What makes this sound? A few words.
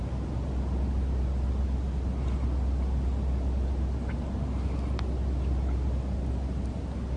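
vehicle engine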